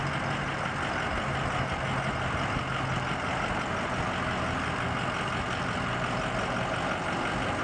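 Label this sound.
diesel engine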